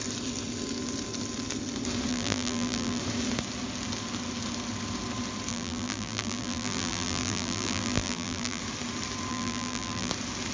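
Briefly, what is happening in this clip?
Onion, garlic and mushrooms sizzling as they are stir-fried in a hot pan.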